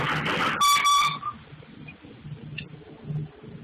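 Noise from a granite tile workshop: a loud burst of noise, then a short, piercing high-pitched tone about a second in, over an uneven low rumble that comes and goes.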